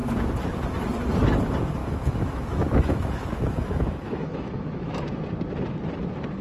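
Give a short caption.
Jeep Rubicon driving on a dirt road: engine and tyre rumble with wind buffeting the microphone.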